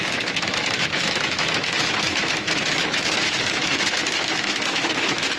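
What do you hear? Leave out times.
Hail and rain pelting the combine cab, heard from inside: a dense steady patter with many sharp ticks of small hailstones.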